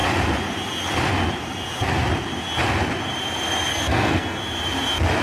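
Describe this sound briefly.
Jet-powered show truck's jet engine running with a steady high whine under a heavy roar, as its stacks fire bursts of flame.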